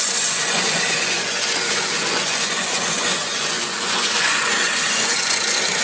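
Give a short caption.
Benchtop oscillating belt sander running steadily while the mahogany body of a Gibson SG is pressed against the belt, sanding its contours.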